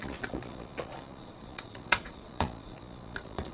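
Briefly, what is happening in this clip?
Typing on a computer keyboard.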